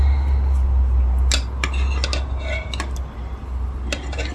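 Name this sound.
wire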